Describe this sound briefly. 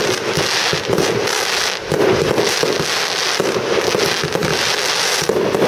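Aerial fireworks bursting in a dense barrage of white crackling stars: a continuous, rapid crackle of many small reports, with no pause.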